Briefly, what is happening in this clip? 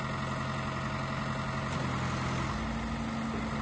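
Ford 655D backhoe loader's diesel engine running steadily while the backhoe arm is worked hydraulically up into its folded position. The engine note steps up and down in pitch several times.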